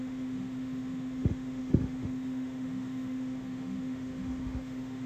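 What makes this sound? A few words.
room hum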